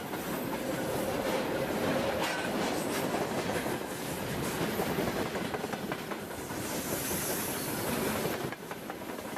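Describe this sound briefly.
Freight train of railway tank wagons rolling past close by: a steady rumble of wheels with clickety-clack over the rail joints.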